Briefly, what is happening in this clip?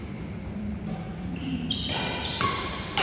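Badminton rally: rackets striking the shuttlecock and shoes squeaking in short high chirps on the court floor.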